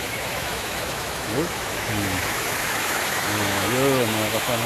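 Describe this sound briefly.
A shallow stream running over rocks, heard as a steady rush of water, with a few short voices over it.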